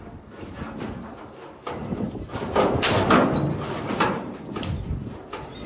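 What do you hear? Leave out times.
Rusty corrugated roofing sheets piled on a trailer knocking and rattling as a strap is pulled tight over the load.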